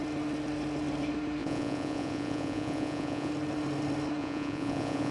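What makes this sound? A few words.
motor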